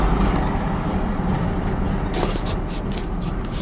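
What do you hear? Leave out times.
Semi truck passing on the highway.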